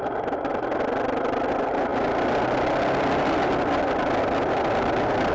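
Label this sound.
motorcycle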